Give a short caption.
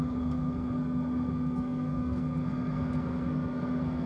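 Steady cabin noise inside a Bombardier CRJ-200 in flight: the hum of its rear-mounted General Electric CF34 turbofans, with a strong low tone, over a rushing airflow hiss.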